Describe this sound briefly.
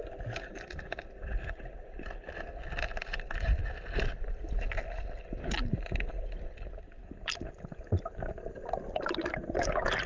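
Muffled water noise picked up by a camera held underwater: gurgling and sloshing with many scattered clicks and knocks.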